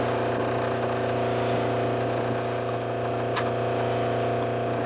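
Boat's fresh-water pressure pump running with a steady hum, building pressure in the water system with the taps shut, with a couple of faint clicks.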